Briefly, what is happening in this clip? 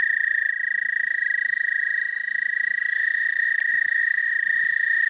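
Several male toads trilling together in a spring breeding chorus: long, steady, high trills overlapping at slightly different pitches, one caller taking over as another stops.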